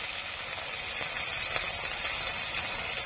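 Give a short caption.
Pieces of rohu fish, rubbed with turmeric and salt, sizzling as they fry in hot oil.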